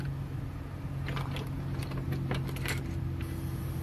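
Several short clicks and light metallic rattles of tools and test leads being handled on a workbench, over a steady low hum.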